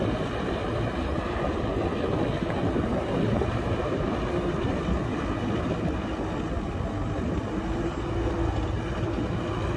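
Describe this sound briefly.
Heavy diesel earthmoving machinery running steadily, the excavator working as it digs and loads dirt.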